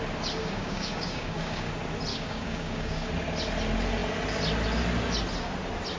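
Outdoor ambience: a steady noisy rumble that swells about three and a half to four and a half seconds in, with small birds chirping in short, repeated calls throughout.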